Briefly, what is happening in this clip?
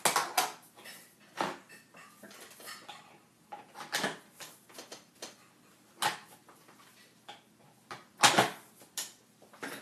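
Chameleon AKT adjustable keyboard tray and its round mouse platform being moved and set into position: irregular hard clacks and knocks, about half a dozen sharp ones.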